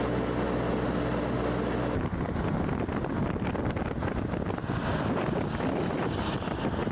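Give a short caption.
Road train's diesel engine running with a steady drone as the truck pulls past.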